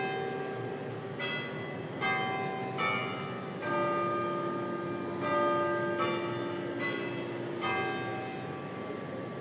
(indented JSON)
{
  "title": "Attic of 6 Place Sainte-Croix, Angers, France - (594 ORTF) Catherdal bells",
  "date": "2019-08-19 19:00:00",
  "description": "Bells of the Cathedral recorded from an attic of a tenement house.\nRecorded with ORTF setup of Sony PCM D-100",
  "latitude": "47.47",
  "longitude": "-0.55",
  "altitude": "48",
  "timezone": "Europe/Paris"
}